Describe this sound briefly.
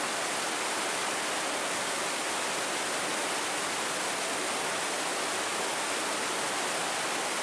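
Fast water rushing through an open sluice gate: a steady, dense roar with no breaks.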